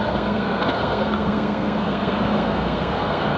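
Tractor-trailer's diesel engine running steadily, a low, even hum with a constant drone.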